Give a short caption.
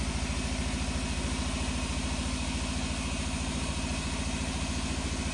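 Band sawmill running steadily, its blade ripping a plank of sengon wood lengthwise, with a hiss of cutting over the machine's steady drone.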